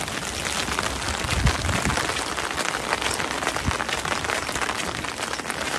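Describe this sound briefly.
Steady rain falling on wet stone paving.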